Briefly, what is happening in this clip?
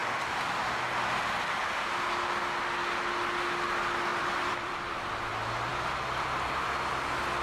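Airbus A330-300's General Electric CF6-80E1 turbofans running at low taxi power: a steady jet hiss with a held whine.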